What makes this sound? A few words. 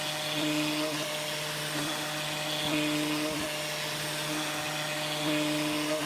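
CNC router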